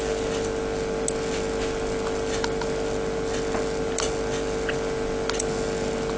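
Computer mouse clicking a few times, three or four sharp clicks a second or more apart, over a faint steady hum.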